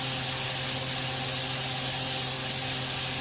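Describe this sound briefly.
New York strip steaks sizzling in a hot ridged grill pan: a steady hiss over a low hum.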